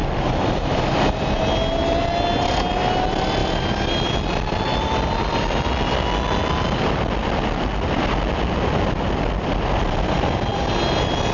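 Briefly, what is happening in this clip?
Supercharged four-cylinder engine of an Ariel Atom 3.5 running at speed on track, its pitch climbing in several long rising sweeps as it accelerates through the gears. A loud, steady rush of wind and road noise fills the open cockpit throughout.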